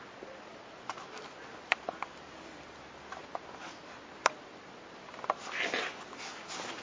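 Scattered light clicks and taps of a handheld camcorder being moved, with a short scuffle of footsteps on a concrete garage floor near the end.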